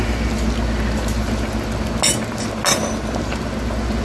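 Two sharp clinks about half a second apart: a metal serving spoon knocking against a china bowl while sauce is ladled over rice.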